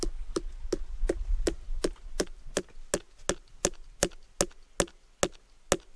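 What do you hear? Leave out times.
A coin being hammered edge-on into the wood of a tree.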